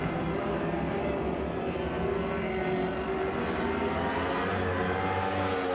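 Engines of winged dirt-track sprint cars running at low speed under a caution. Several engine tones overlap in a steady hum, with the pitch rising slightly about five seconds in.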